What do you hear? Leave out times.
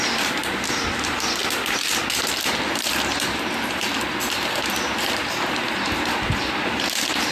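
Clear plastic packaging crinkling as it is handled.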